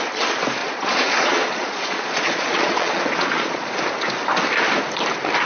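Footsteps of people walking over rough, weedy ground, in irregular crunching steps.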